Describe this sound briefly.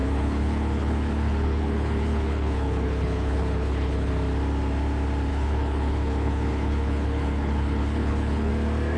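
ATV engine running under steady throttle.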